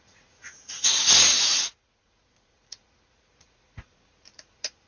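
A plastic Coca-Cola bottle twisted open, the carbonation escaping in a loud hiss that lasts about a second, followed by a few faint clicks.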